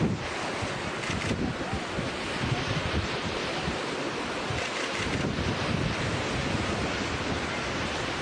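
Sea surf washing and breaking, a steady loud rush, with wind rumbling in gusts on the microphone.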